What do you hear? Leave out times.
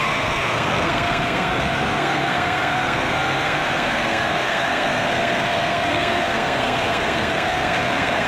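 Small two-stroke engine of a motorized bicycle running loud and steady as the bike sets off from a stop.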